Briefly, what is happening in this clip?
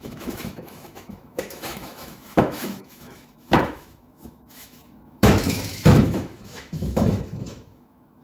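A cardboard box being unpacked: rustling cardboard and a run of irregular knocks and thumps as metal parts are lifted out and set down on a bench.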